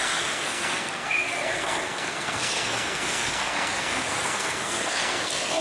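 Ice hockey game sound: a steady noisy wash of skates scraping the ice, with a few sharp stick or puck knocks and a couple of short shouts from the players.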